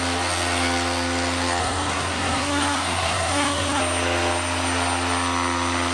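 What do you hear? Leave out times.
Festool TPE-RS 100 electric carpet remover running, its oscillating scraper blade stripping glued carpet residue off the floor with a steady mechanical hum and buzz.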